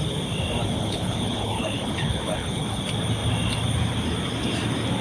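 Forest insect chorus: crickets and other insects buzzing steadily at several high pitches, with one insect chirping about twice a second, over a low rumble.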